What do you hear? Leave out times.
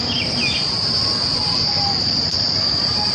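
Insect chorus: a steady, shrill, high-pitched drone that carries on unbroken, with a few faint short chirps over it.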